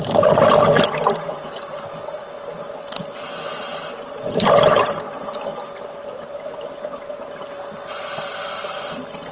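A scuba diver breathing through a regulator underwater: two loud gushes of exhaled bubbles, about half a second in and about four and a half seconds in, alternate with the thinner hiss of two inhalations, all over a steady faint hum.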